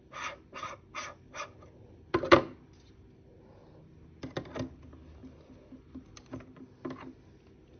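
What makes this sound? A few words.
coffee grinder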